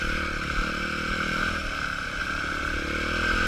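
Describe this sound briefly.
Yamaha WR250F's single-cylinder four-stroke engine running under way, its pitch rising and falling repeatedly as the throttle opens and closes over the rough track.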